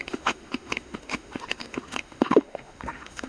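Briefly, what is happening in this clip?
Close-miked chewing and biting of snacks, starting with a vegetable-stuffed sausage, heard as dense runs of small wet clicks.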